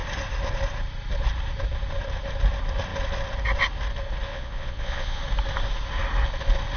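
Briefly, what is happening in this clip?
Wind buffeting a motorcycle-mounted camera's microphone at road speed, over the steady hum of a Honda Deauville V-twin engine cruising.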